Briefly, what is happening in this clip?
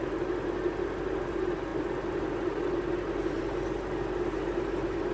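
BMW 7 Series E66 engine idling steadily, with the air conditioning switched on high for refrigerant charging.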